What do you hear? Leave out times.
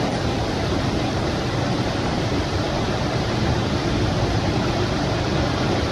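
Steady rushing of a small stream.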